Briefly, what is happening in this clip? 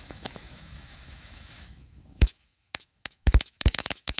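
Knisterkopf crackling-ball fireworks: a steady hiss while they burn.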